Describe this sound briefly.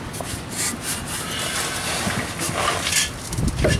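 Irregular metallic knocks, clinks and rubbing from an exhaust pipe and its steel hanger rod being worked back into a rubber hanger isolator under a car.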